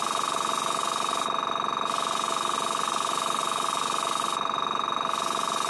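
HSENG AS18TB 1/6 HP airbrush compressor running steadily with a fast pulsing hum, while air hisses out of a marker-pen airbrush. The hiss cuts out briefly twice, about one and a half seconds in and again near five seconds, as the spraying stops and restarts.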